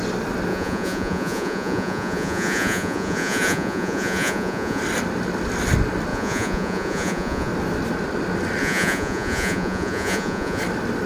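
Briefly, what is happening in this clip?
Corded electric hair clippers running with a steady buzz while cutting hair, with a few short low thumps.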